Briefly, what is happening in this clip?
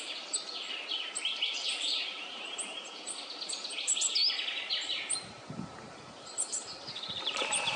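Coal tits calling with many short, high, thin chirps.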